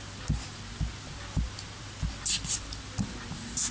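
Glue stick rubbed over paper: a couple of short scraping swipes past the middle and another near the end, with faint low knocks against the notebook page.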